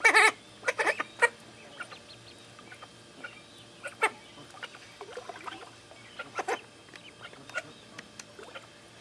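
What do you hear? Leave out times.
Call duck hen quacking in quick runs of loud calls.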